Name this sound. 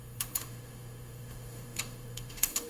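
wrench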